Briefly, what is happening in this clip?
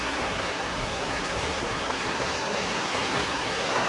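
Ocean surf breaking on a beach.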